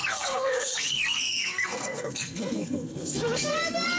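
Shrill, arching screams, several in quick succession in the first two seconds, then another voice crying out near the end.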